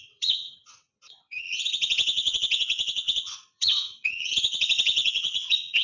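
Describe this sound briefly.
White-rumped shama (murai batu) singing. First comes a run of short, separate whistled phrases.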